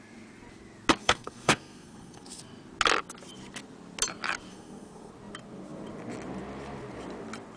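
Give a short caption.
Cast-iron hand-crank wheel of a Willcox & Gibbs sewing machine being handled and turned.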